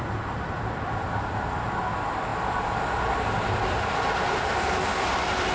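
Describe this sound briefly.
Freightliner Class 66 diesel locomotive approaching at the head of a container train: a low two-stroke V12 engine note and rail noise growing steadily louder as it nears.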